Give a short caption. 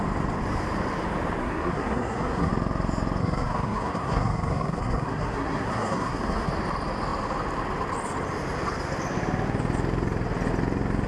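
Go-kart engine running hard, heard from an onboard camera mounted on the kart, under a dense, steady rumble. Its note rises and falls as the kart accelerates and slows through the corners.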